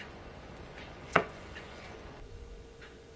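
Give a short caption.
Knife cutting a steamed bean curd skin roll into pieces on a plastic cutting board: quiet cuts with a few sharp taps of the blade on the board.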